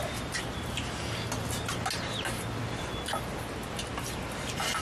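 Spoons clinking and scraping against steel plates while people eat: sharp, irregular clicks every half second or so.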